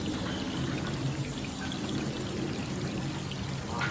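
Steady rain falling on pond water, an even hiss of drops, with a low steady hum underneath and a brief higher sound about four seconds in.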